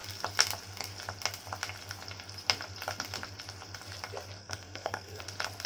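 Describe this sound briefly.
Onion, dry red chillies and curry leaves frying in hot oil in a clay pot, a steady sizzle, with a steel spoon stirring and clicking against the pot.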